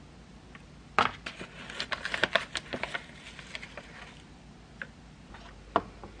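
A paper coffee bag rustling and a metal spoon scraping and tapping as ground coffee is scooped into a coffee maker's filter basket. The clatter lasts about two seconds and is followed by a few single light clicks.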